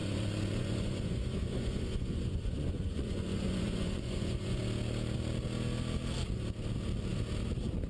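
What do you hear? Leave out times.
Honda SP1's litre V-twin motorcycle engine under way. The revs climb and drop again and again as the rider accelerates and backs off.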